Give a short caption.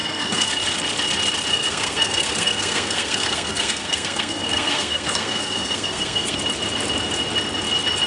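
Large circular saw blade on a log-cutting machine running as log sections are fed through, giving a steady high-pitched whine over a continuous clatter of machinery.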